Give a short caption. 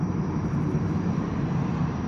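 Steady rumble of road traffic passing close by.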